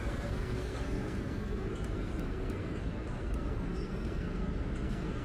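Steady city street ambience: a low rumble of traffic at an intersection, with a few faint light ticks in the middle.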